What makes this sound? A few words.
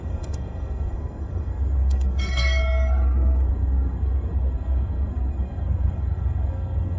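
bell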